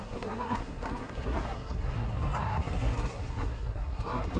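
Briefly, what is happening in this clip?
Santa Cruz Nomad full-suspension mountain bike running fast down a rough dirt trail: tyres rolling over dirt, roots and rocks, with the frame and drivetrain clattering irregularly. A heavy, steady rumble of wind buffets the microphone throughout.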